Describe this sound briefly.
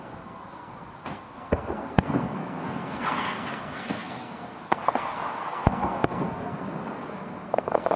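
Aerial fireworks shells bursting.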